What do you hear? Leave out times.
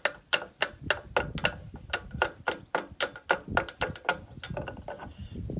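Small hammer tapping a gudgeon pin out of a Gardner 3LW diesel piston.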